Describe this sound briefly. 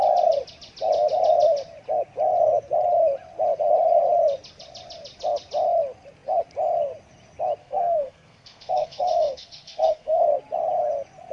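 Spotted doves cooing hard.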